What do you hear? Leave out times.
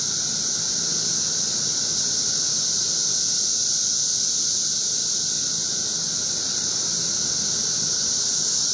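Chorus of periodical cicadas: a steady, unbroken high-pitched drone of many insects singing together, without pause or change.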